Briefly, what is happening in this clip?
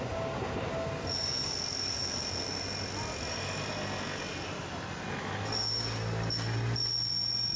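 An electric train runs through a Japanese level crossing while the crossing's warning bell rings.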